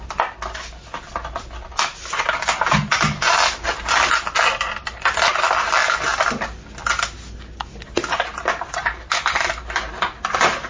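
Crinkly foil-and-plastic toy wrapper rustling and crackling as it is cut open with scissors and handled, with sharp clicks scattered throughout.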